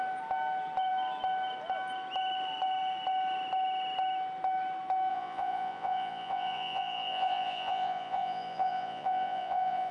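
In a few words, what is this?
crossing bell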